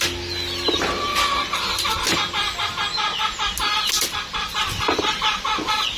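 A cleaver chopping grilled chicken on a wooden stump block: four sharp chops at uneven intervals, with chickens clucking in the background throughout.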